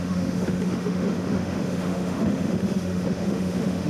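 Engine of a one-third-scale park train running steadily, a low, even drone with a light rattle over it.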